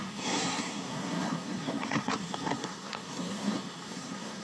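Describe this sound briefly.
Motorcycle, a KTM Duke, moving slowly over a wet, rocky dirt track, its sound mixed with a steady rush of wind and rain noise on the action camera.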